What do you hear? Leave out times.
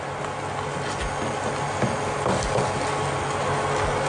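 Beaten egg sizzling in oil in a non-stick frying pan, with sharp taps of a wooden spatula against the pan.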